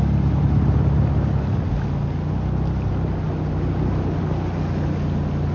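A small two-wheeler engine running steadily at low speed through shallow floodwater, with water sloshing and splashing around the wheels.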